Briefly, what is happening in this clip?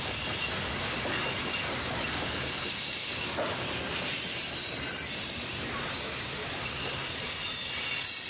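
Cars of a loaded coal train rolling past, a steady rumble of steel wheels on rail with high-pitched wheel squeal running over it.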